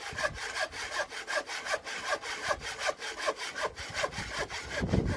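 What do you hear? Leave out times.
Hand saw cutting through a timber board, with fast, even back-and-forth strokes.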